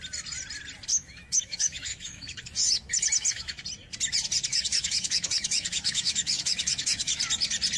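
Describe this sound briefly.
Male olive-backed sunbird singing.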